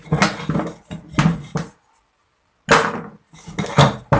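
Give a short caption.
Metal scraping and clattering of a screwdriver prying at a Yamaha Autolube two-stroke oil pump housing, in repeated short bursts.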